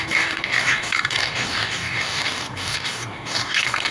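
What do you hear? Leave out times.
Aerosol spray can of clear coat hissing in passes.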